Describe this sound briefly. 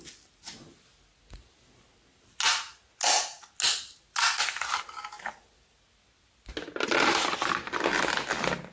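Slime being squeezed, stretched and pressed by hand, giving irregular bursts of crackling and popping from air pockets.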